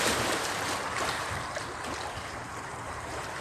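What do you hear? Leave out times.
Small sea waves washing and sloshing against breakwater rocks, swelling and easing, with wind on the microphone.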